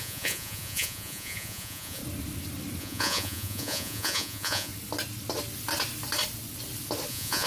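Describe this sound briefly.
Shrimp, Chinese sausage, garlic and onions sizzling in hot oil in a stainless steel wok.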